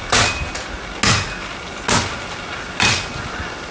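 Five sharp knocks at an even pace of about one a second, each dying away in a brief ring, like steady chopping or striking.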